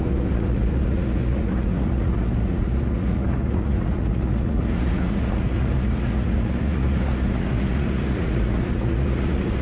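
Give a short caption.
MAN truck's diesel engine running steadily as the truck drives, over a steady hiss of wet-road and rain noise.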